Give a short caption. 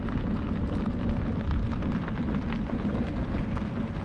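A scooter rolling over a bumpy crushed-stone path.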